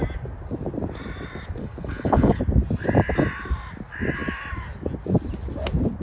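Crows cawing, four calls about a second apart, over a low rumble. Just before the end, one sharp click of a golf club striking the ball off the tee.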